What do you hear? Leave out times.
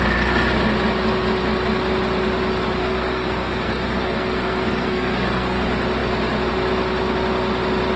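Diesel engine of a 1974 Poclain SC 150 tracked hydraulic excavator running steadily while the upper body swings round.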